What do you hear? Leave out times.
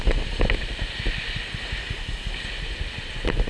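Bicycle rolling along a sidewalk: a steady low rumble of wind and road noise, with scattered sharp clicks and knocks as the bike rattles over the pavement.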